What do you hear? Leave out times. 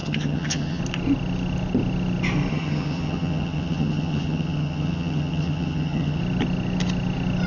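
Short scrapes and light clicks of nail-stamping tools on a steel stamping plate.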